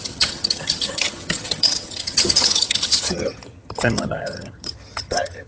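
Clay poker chips clicking as players riffle and handle them at the table: many quick, irregular clicks that stop about three seconds in.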